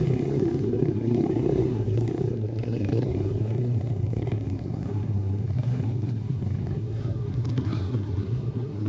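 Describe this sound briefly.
Trail motorcycles (dirt bikes) riding past one after another on a muddy track, their engines running steadily and revving, the pitch rising and falling with the throttle.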